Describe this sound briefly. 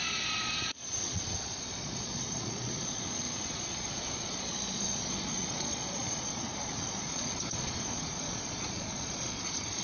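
Aerosol spray-paint can hissing in long bursts, broken by several short pauses.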